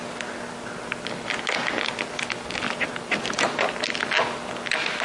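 Vinyl tint film crackling and ticking as fingers press it down around the edge of a tail light lens, in irregular small clicks.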